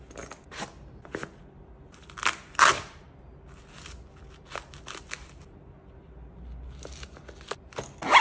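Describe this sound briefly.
Hook-and-loop (Velcro) patches being peeled off and pressed onto a fabric pouch's loop panel.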